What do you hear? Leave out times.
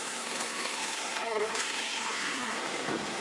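Metal-spinning lathe forming a copper cone, the forming roller rubbing on the spinning copper over a steady machine hum, giving a continuous loud rushing noise.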